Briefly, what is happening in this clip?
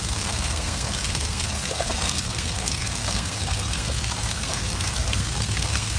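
Small stacked-rock garden-pond waterfall trickling and splashing steadily into the pond.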